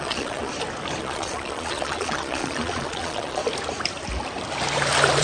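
Shallow creek water rushing steadily over a riffle. About four and a half seconds in it grows louder, and a single sharp noise stands out just before the end.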